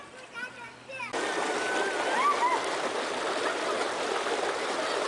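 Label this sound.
running water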